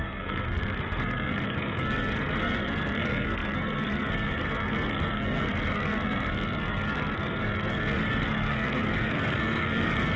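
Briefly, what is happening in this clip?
Honda CBR1000RR's inline-four engine running steadily at highway cruising speed, about 134 km/h, mixed with loud wind rush over the bike.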